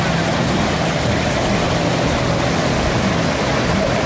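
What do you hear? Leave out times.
Steady rush of a small mountain river pouring over rocks into a pool.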